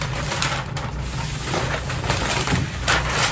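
Brown kraft packing paper rustling and crinkling as a long cardboard rocket body tube is slid out of it, with a few light scrapes and knocks of the tube.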